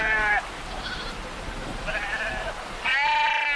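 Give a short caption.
A large flock of sheep bleating.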